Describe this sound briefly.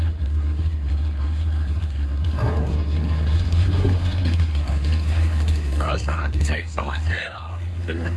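Car engines running at idle, a steady low rumble throughout, with indistinct voices mixed in.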